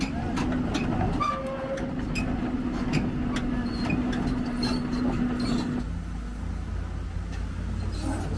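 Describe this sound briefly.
Hyundai 290LC-7 crawler excavator's diesel engine working hard as the machine tracks up onto a lowbed trailer.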